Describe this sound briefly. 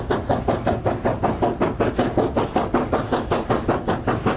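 China Railways JS class steam locomotive under way with a train.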